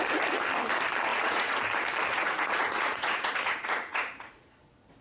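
Audience applauding, the clapping dying away about four and a half seconds in.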